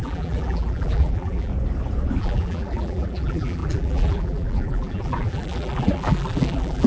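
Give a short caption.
Wind rumbling on the microphone and water lapping against the boat's hull.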